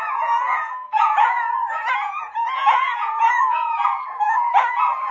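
Two long-haired dachshunds howling together. Their long, wavering howls overlap, with short gaps between them, while the owner is out of the house.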